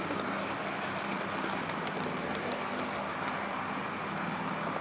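Steady running noise of an O-scale model train's electric motor and wheels on the track, heard from a camera riding on the train: a low hum under a even rushing noise, with occasional faint clicks.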